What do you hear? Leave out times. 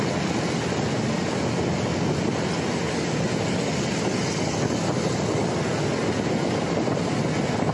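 Steady rush of wind and road noise from riding along a city road in traffic, with engine rumble underneath.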